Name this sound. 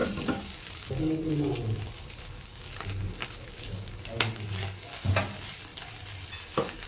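frying pan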